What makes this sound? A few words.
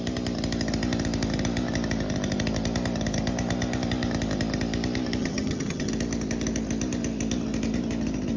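two-stroke engine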